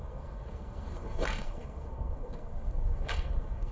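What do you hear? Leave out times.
Forged blade iron striking a golf ball off a range mat.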